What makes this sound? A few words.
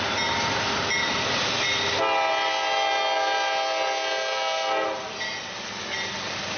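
freight train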